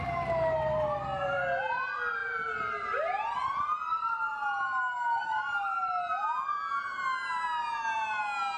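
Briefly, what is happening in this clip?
Several emergency-vehicle sirens wailing at once, their rising and falling tones overlapping and out of step with one another, from a column of fire service vehicles driving past.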